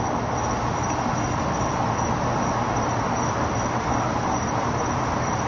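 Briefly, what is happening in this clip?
Insects chirping steadily at one high pitch, over a low steady hum.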